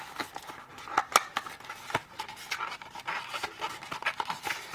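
Hands handling stiff printed cardboard and paper inserts: rustling with scattered light clicks and taps of card against card.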